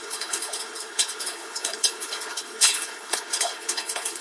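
Scattered light clicks and taps of a steel utility cart's metal parts being handled and fitted together during assembly, irregular, with a few sharper clicks.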